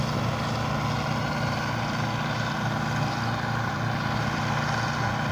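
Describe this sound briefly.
Bizon Z056 combine harvester running while harvesting, a steady diesel engine and machinery drone that slowly fades as it pulls away.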